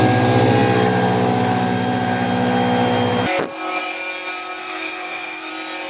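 CNC router spindle running as it mills the surface of an epoxy-and-wood slab. Near the middle the sound changes abruptly to a table saw running as it cuts through the edge of the slab. Both are steady machine sounds with held tones.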